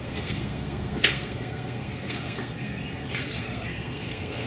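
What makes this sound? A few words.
room tone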